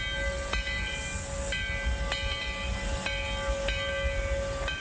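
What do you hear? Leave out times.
1882 Baldwin narrow-gauge oil-fired steam locomotive moving slowly, with a steady whistle-like tone and hiss over a low rumble.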